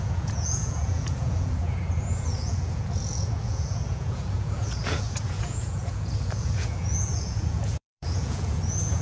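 Short, high-pitched animal calls, each sliding in pitch, repeating roughly once a second over a steady low rumble, with a few faint clicks in the middle and a brief dropout to silence about seven and a half seconds in.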